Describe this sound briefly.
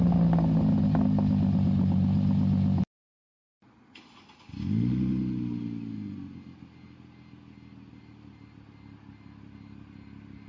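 Mercedes-Benz W203 C-Class exhaust idling loud and steady close to the tailpipe.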